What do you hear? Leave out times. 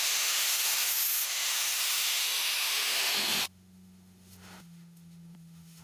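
Steel being sawn by hand on a toothed steel blade clamped in a vise, a continuous rasping scrape.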